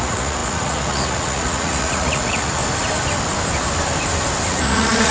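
Distant drone of a small RC flying wing's twin electric motors and propellers, under a steady low rumble of wind on the microphone; about four and a half seconds in, a clearer steady pitched hum comes in as the aircraft draws nearer.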